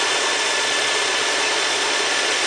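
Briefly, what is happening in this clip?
Electric sanders running with wood being sanded.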